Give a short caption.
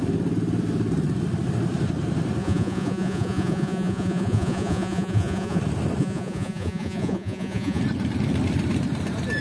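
Motorcycle engines of a riding column running steadily.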